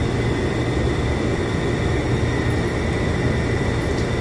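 An air conditioner running steadily in a small room: a low hum under an even hiss.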